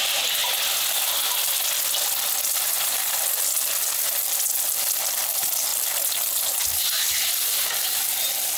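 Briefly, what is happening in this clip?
Egg and rice frying in a hot rotating wok.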